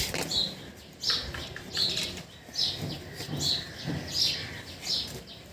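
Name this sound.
bird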